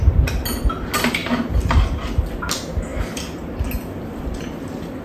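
People eating at a table: chewing and mouth sounds, with a series of light clicks of spoons and chopsticks against bowls and a pan, most of them in the first three seconds.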